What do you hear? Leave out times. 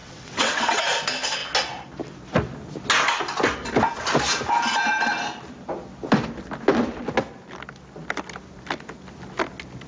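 Things knocking and clattering in a kitchen cupboard as it is rummaged through.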